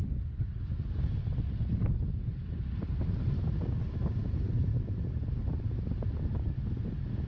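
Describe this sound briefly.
Wind buffeting the camera's microphone in paraglider flight: a loud, gusting low rumble.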